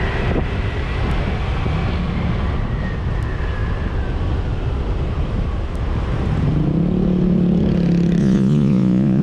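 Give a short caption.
Motorbike ride through street traffic: the steady rumble of engines and road noise, with other vehicles passing.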